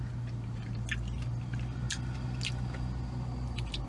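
Close-up chewing of a salad, with a few sharp clicks from a metal fork against a plastic container. Under it runs a steady low hum that stops near the end.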